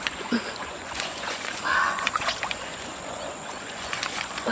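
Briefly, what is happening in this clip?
Scattered small clicks and knocks of green bamboo being handled and bound by hand, over a steady background hiss.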